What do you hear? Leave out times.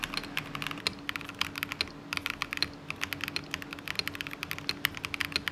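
Continuous typing on a KBDfans Margo mechanical keyboard with Gateron G Pro V2 switches, dye-sub PBT keycaps and a silicone-pad-mounted anodised case. Dense, quick keystroke clacks run on with a few brief pauses.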